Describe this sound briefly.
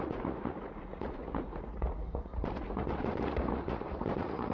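Aerial fireworks bursting in a rapid, unbroken barrage of bangs and crackle.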